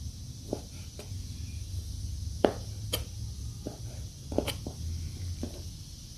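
Kitchen knife dicing raw liver on a plastic cutting board: irregular knocks of the blade against the board, about ten in all, over a low steady hum.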